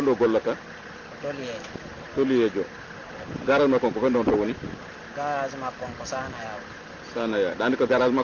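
A man's voice speaking in short phrases with brief pauses, in a language the recogniser did not catch, over a steady background hum.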